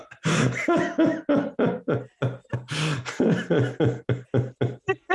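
A man and a woman laughing together, a fast run of short, breathy ha-ha bursts that come quicker near the end.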